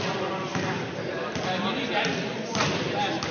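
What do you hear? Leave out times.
Basketballs bouncing on a hardwood gym floor, with indistinct chatter from many voices throughout.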